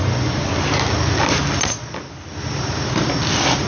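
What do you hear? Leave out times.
A shrink-wrapped socket wrench set box being handled and turned.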